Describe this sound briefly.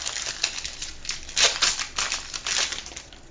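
Trading-card pack wrappers crinkling and tearing as packs are opened and handled, a run of irregular crackles.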